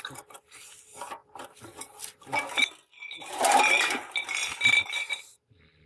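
Empty glass bottles and aluminium drink cans clinking and knocking together as they are handled and set down on cobblestones. A run of irregular knocks is loudest about three and a half seconds in, with a glass bottle ringing on briefly through the middle.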